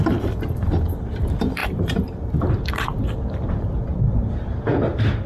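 A dog chewing and crunching dry food close to the microphone, with a handful of irregular crunches spread across the seconds.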